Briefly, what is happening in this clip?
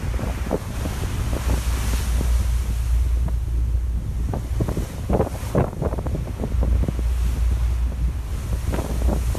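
Wind buffeting the microphone on a car ferry under way: a steady low rumble broken by irregular gusts, over the rush of sea water.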